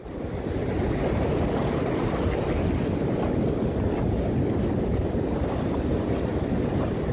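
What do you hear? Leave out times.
Ocean surf breaking and washing up a sandy beach, a steady rush, with wind buffeting the microphone.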